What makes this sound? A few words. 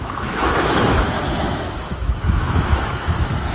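ocean waves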